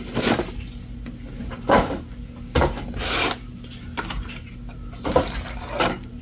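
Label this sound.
shrink wrap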